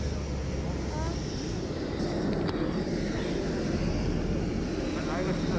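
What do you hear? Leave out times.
Steady rumble and whine of jet aircraft noise on an airport apron.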